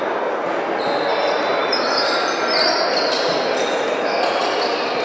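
Sports hall sounds during a volleyball match: short, high sneaker squeaks on the court floor over a steady hubbub of indistinct voices echoing in the hall.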